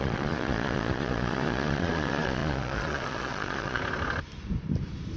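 Toyota LandCruiser 80 series four-wheel drive with its engine running as it drives across sand. The sound cuts off sharply near the end, giving way to wind on the microphone.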